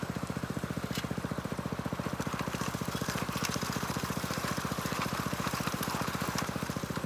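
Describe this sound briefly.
Small gas-engine water pump running steadily to feed a high banker, with water washing through the sluice and scattered sharp clicks of gravel and rocks.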